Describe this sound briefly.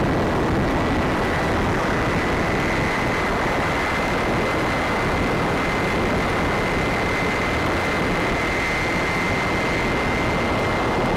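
Supercharged 572-cubic-inch Sainty quad-cam V8 in a ski boat, running hard at speed through open headers, very loud and unbroken.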